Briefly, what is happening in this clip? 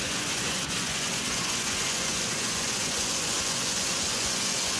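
Space shuttle launch: the rocket engines' loud, steady roar.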